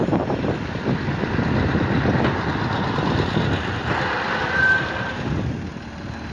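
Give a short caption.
Volvo wheel loader's diesel engine running under work as it raises and tips its high-dump bucket.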